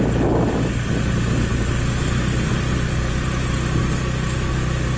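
Motorbike engine running steadily at an even cruising pace, a continuous low hum with road noise.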